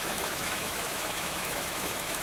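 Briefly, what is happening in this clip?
Steady rain falling: an even hiss dotted with many small drop ticks, holding level throughout.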